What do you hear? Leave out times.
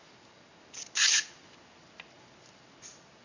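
Aerosol can sprayed through a straw nozzle into the receiver of a Remington .22 pump-action gallery rifle: three short hisses.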